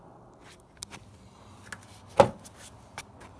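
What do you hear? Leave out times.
Irregular sharp knocks and clicks of handling and work on the car.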